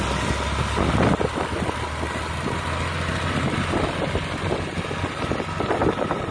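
John Deere 2950 tractor's six-cylinder diesel engine running steadily as the tractor drives off across grass, with wind buffeting the microphone.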